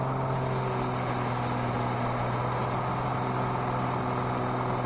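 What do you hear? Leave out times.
Piper PA-32 Cherokee Six's six-cylinder piston engine and propeller heard from inside the cabin, running steadily at low taxi power.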